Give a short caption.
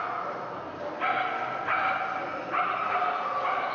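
A dog barking over and over in short barks with brief pauses between them.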